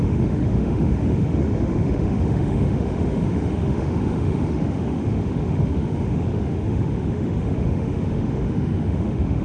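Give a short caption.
Surf breaking along a sandy beach, a steady low rumble of waves with wind blowing on the microphone.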